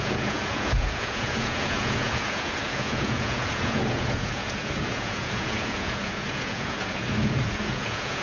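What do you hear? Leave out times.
Summer thunderstorm: steady rain falling.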